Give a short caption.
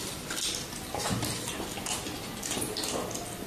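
Two people eating rice and chicken curry by hand from metal plates: scattered wet clicks and squishes of fingers mixing the food and of chewing, with light taps of fingers on the plates.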